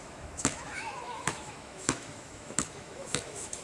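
A basketball being dribbled on an asphalt court: six sharp bounces, about one every two-thirds of a second.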